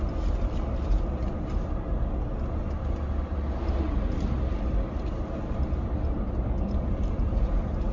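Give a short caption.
Car driving on a road, heard from inside the cabin: a steady low rumble of tyre and engine noise.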